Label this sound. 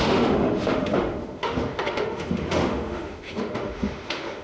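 hammer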